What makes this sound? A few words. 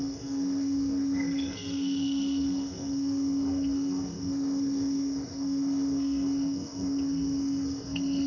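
tone and crickets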